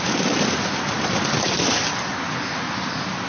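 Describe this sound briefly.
Domestic pigeons bathing in a water tub.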